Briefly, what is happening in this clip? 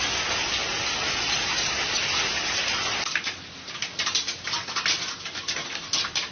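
Heavy hail coming down hard in a dense, steady rush.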